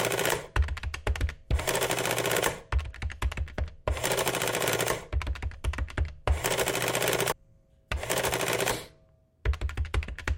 Sound effects > Objects / House appliances
A TI 5045II electric calculator being used to generate a paper tape. Minimal processing mostly minor noise reduction and level balancing. Lots of data entry on keypad, so edit out the number of entries you want and then add a paper rip to the end if desired. You can find paper rips at: #2:13 #2:56 #2:59 #3:04 Recorded on Zoom F6 with AT2020 microphone.
adding, Calculator, machine